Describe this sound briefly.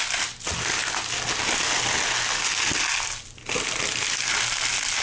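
Plastic trading-card pack wrappers crinkling and crumpling as they are handled.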